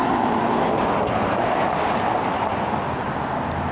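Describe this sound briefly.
Street traffic: a car driving past close by.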